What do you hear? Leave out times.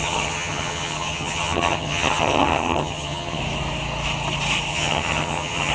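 Fire hose nozzle spraying a stream of water onto a burning car: a loud, steady hiss and rush. An engine runs with a steady low hum underneath.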